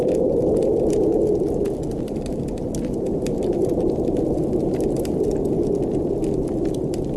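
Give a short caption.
Wood fire crackling in a fireplace.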